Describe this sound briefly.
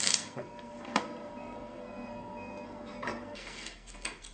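Electric arc welding on steel held in a bench vise.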